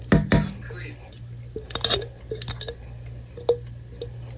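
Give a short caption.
Clinks and knocks of a plastic bottle and a spatula against a stainless steel mixing bowl as coconut strips are shaken and scraped into a cream mixture.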